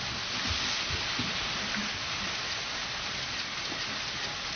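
A dense, steady barrage of camera shutter clicks from many press cameras firing at once, blending into a rain-like hiss, with a few soft low thumps.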